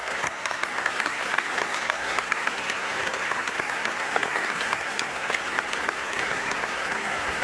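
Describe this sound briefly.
Large stadium crowd applauding steadily, a dense mass of many hands clapping.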